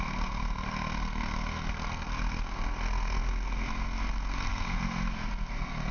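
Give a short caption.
Racing go-kart engine running hard at race speed, heard from on board the kart; its pitch drops when the driver lifts and brakes into corners, several times, and climbs again as the kart accelerates out.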